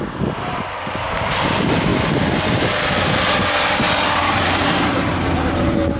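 Lada Niva engine running hard as it drives through deep snow, with a rushing noise that swells to a peak partway through and then eases off. A steadier engine hum follows near the end.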